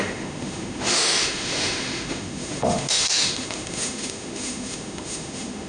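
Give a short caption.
A dry pampas grass plume rustling and swishing through the air, with cats' paws scuffling on a wooden floor.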